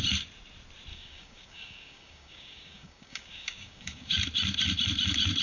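An airsoft rifle firing rapid strings of shots close to its gun-mounted camera. One string stops about half a second in and another starts about four and a half seconds in. A few sharp single clicks fall in the quieter gap between them.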